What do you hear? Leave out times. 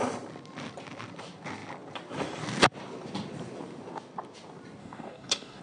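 Close-miked eating of spicy dry instant noodles: slurping and chewing noodles and crunching bites of fresh lettuce leaf, with many small clicks.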